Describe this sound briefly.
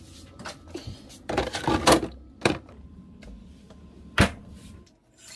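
A few knocks and clunks.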